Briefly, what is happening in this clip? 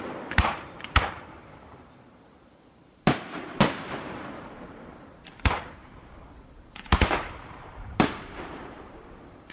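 Fireworks display: aerial shells bursting in a rapid string of sharp bangs, each trailing off in echo.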